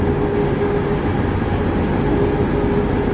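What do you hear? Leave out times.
Train running steadily along the track.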